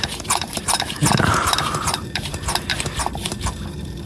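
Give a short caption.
Hand-held vacuum brake-bleeding pump being squeezed again and again, clicking irregularly as it draws old brake fluid from the rear caliper's bleeder into the catch cup.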